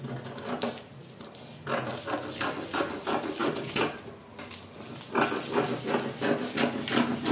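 Scissors snipping through a brown paper pattern in quick runs of short cuts: one run about one and a half seconds in, and a longer one after a brief pause near the middle.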